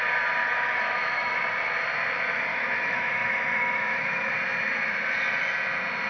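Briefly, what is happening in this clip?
HO-scale Kato F40PH model locomotive running along the track with passenger coaches in tow: a steady whirr of its motor and wheels on the rails, fading gradually as the train moves away.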